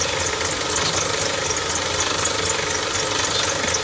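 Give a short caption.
Small metalworking lathe running faintly and steadily, its chuck spinning while a drill bit fed from the tailstock bores the centre of a cast iron cylinder cover, with light regular ticking over the hum.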